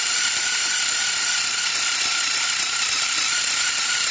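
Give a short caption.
Zeus 3.6-volt cordless screwdriver running continuously with a steady whine as a drill bit bores into 3/4-inch plywood. The small motor is working hard under the load.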